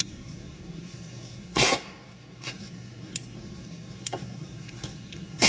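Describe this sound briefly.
Scattered clicks and clinks of tools on the engine.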